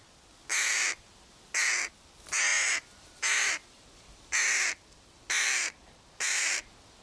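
Hooded crow fledgling cawing over and over, eight loud calls about a second apart.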